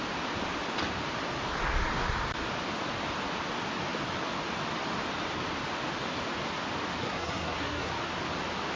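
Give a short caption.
Steady rush of a stream running over rocks and small rapids.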